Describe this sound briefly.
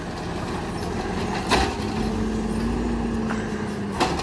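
Automated side-loader garbage truck at work.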